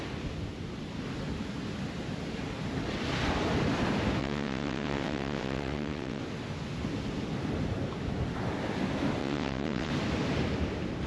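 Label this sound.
ocean waves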